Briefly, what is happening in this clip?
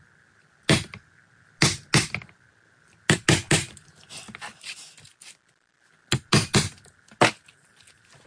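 Leatherworking at the bench.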